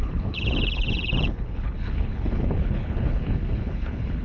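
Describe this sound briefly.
Wind rushing over a moving camera's microphone, a steady loud rumble.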